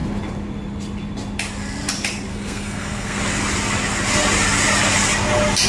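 A wired model rover's small electric motor whirring and its wheels rolling on a tiled floor, the whirr growing from about halfway through. A few sharp clicks, the loudest near the end.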